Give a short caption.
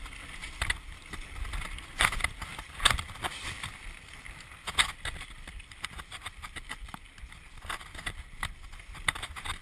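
Mountain bike being ridden fast down a rough dirt singletrack: a steady rumble of tyres on the ground with frequent irregular knocks and clatters as the wheels hit rocks and roots and the bike rattles.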